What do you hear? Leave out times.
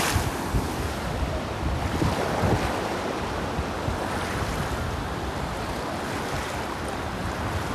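Ocean surf.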